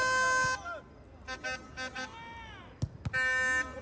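Horn blasts: a loud one-note horn held for about three-quarters of a second at the start, a few short toots and a tone that slides down in pitch in the middle, and another loud blast of about half a second near the end, over spectators' voices.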